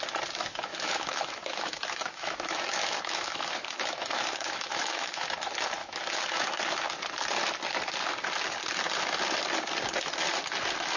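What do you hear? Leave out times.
Clear plastic bags crinkling as they are handled.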